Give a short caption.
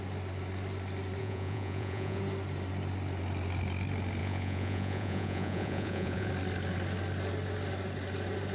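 Massey-Harris 22 tractor's four-cylinder engine running steadily as the tractor drives across the field, growing gradually louder as it comes nearer.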